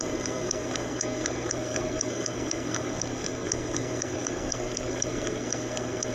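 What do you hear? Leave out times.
Clock ticking in a fast, even rhythm over a faint steady hum.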